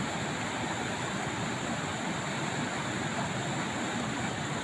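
Fast-flowing floodwater rushing, a loud, steady, even noise.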